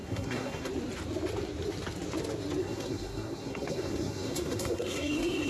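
Domestic pigeons cooing, a low warbling that runs on throughout, with a few short sharp clicks over it.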